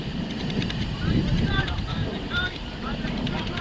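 Footballers shouting and calling to each other on the pitch, short distant shouts over a steady low rumble.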